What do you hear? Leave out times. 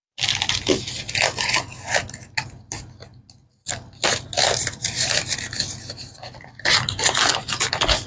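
Paper and plastic wrapping crinkling, rustling and tearing as it is handled and pulled off a block of cornstarch.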